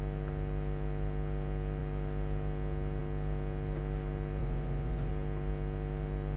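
Steady electrical mains hum with a low buzz of evenly spaced overtones, unchanging in level.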